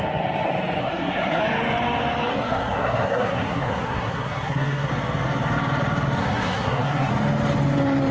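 Car engines running in a busy lot, one changing pitch as it revs up and down; near the end an engine grows louder as a car pulls close.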